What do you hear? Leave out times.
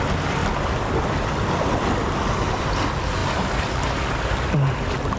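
Steady rush and slosh of choppy sea water around the camera.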